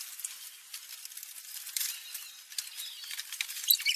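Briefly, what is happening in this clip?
Plastic packaging wrap crinkling and rustling as it is handled and pulled off a new electric scooter: a continuous run of irregular crackles and small clicks.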